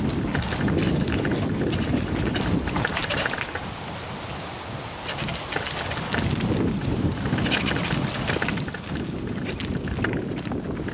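A bicycle riding along a towpath: tyres rolling and crunching over gravel with many small crackles and rattles, under wind buffeting the microphone. It dips a little about three and a half to four and a half seconds in.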